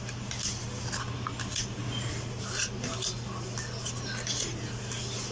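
Yu-Gi-Oh trading cards being flicked one by one off a hand-held stack, each making a sharp papery snap, about five times over a faint steady hum.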